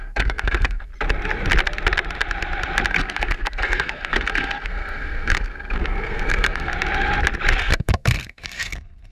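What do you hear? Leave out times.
Traxxas Slash 4x4 RC truck's electric drivetrain whirring while it pushes snow with a cardboard plow blade, surging and stopping again and again.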